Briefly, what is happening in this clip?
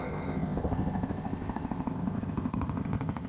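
Crop-spraying helicopter flying past.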